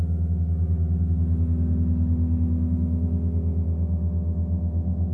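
Earth and Moon planetary gongs ringing on in a deep, sustained drone, with a fast, even pulsing in the sound.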